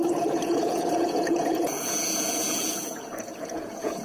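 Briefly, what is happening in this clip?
Scuba regulator breathing, recorded underwater: each breath is a short high hiss as air is drawn.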